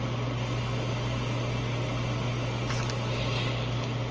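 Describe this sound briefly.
A fork clinking and scraping against a plate as food is pushed off it onto a baking sheet, in scattered short clinks.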